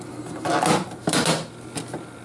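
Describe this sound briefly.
Scattered clicks and knocks from a small screwdriver and the bottom service cover of an HP 450 G4 laptop as a screw is undone and the cover is lifted off and handled, over a faint low hum.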